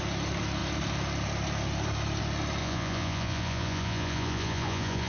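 A vehicle engine running at a steady pace, with a constant hum under wind and road noise from the moving ride.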